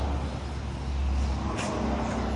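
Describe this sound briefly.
A steady low engine drone, like a vehicle running nearby.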